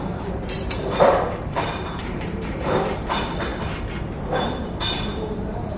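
A few irregular metal clinks and knocks as the steel mounting bracket and stand of a mini crane are handled, over steady workshop background noise.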